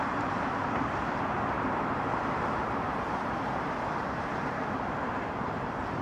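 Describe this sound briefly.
Steady road traffic noise from a multi-lane highway.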